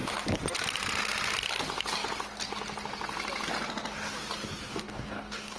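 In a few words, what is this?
airsoft gun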